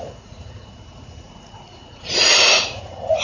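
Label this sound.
person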